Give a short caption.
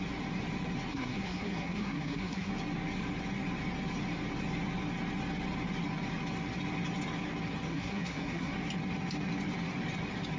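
Steady mechanical hum with several steady tones, like a small motor running.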